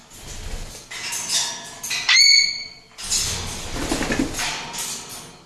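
Caged parrot giving one short, loud whistled call a little over two seconds in, sweeping up sharply and then holding steady. Around it are bursts of rustling and fluttering as the birds move about the cage.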